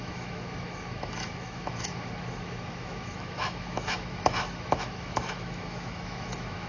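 Metal pointed tool scraping the latex coating off a paper scratch card in short, irregular strokes, over a steady low hum.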